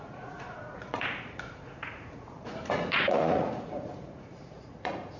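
Billiard balls and cue clicking in a carom billiards hall: a handful of sharp, separate clicks, the loudest a little past the middle ringing on in the hall, and another sharp click near the end.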